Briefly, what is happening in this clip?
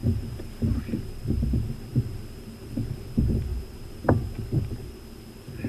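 Small waves slapping and knocking against a fishing kayak's hull.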